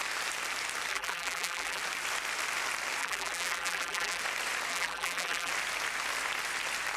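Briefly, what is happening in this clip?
Theatre audience applauding at a curtain call.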